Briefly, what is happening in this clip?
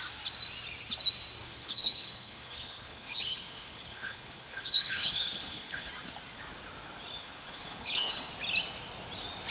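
Wild birds calling from the surrounding bush.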